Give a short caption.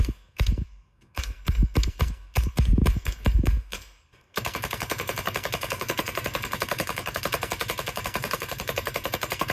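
Paintball guns on a remote-controlled dual turret firing in rapid full-auto strings, a fast run of sharp pops. The firing comes in several bursts with short breaks between them.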